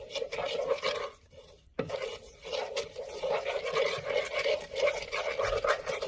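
Wooden spoon stirring and scraping a herb-and-garlic seasoning mix around a plastic mixing bowl, full of small clicks and rubs. It pauses briefly about one and a half seconds in, then starts again.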